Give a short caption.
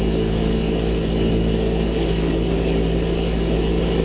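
Cessna 172R's four-cylinder piston engine and propeller droning steadily, heard inside the cabin.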